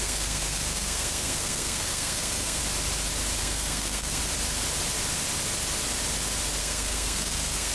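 Steady hiss of blank videotape playback static, with a low hum underneath and a faint steady tone.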